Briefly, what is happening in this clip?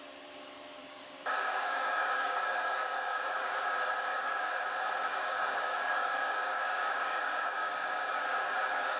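Fadal VMC 30x16 vertical machining center running: a steady motor and fan hum with several steady tones.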